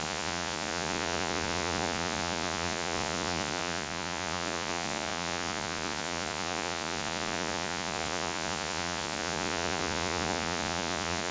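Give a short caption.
Floodwater of an overflowing creek rushing and churning over its banks, a steady loud rush.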